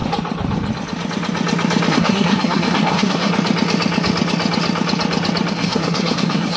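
Small engine running steadily with a fast, even chug, a little louder from about one and a half seconds in; it is the motor pulling a seine net through a pond.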